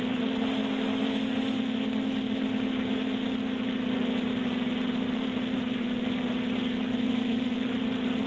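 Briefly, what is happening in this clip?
Multirotor drone's motors and propellers humming steadily as it hovers, the pitch holding even throughout.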